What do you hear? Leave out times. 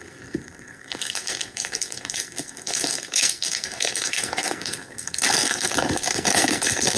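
Wrapper of a Topps 2022 Series 2 baseball card pack crinkling as it is handled and torn open at its crimped top.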